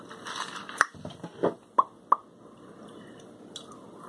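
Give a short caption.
Someone eating shrimp and French fries by hand.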